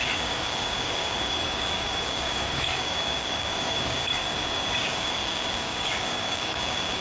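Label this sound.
budgerigar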